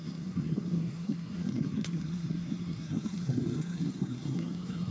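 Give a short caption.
Small off-road vehicle engine running and revving unevenly, its pitch and level rising and falling.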